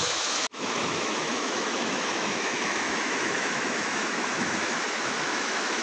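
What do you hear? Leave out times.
Steady rush of a rocky mountain stream cascading over boulders.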